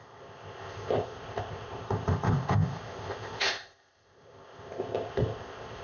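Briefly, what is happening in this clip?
Kitchen knife chopping a peeled potato on a glass chopping board: irregular sharp clicks as the blade strikes the glass, about half a dozen loud ones among softer taps and handling knocks.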